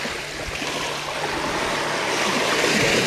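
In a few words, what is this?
ocean waves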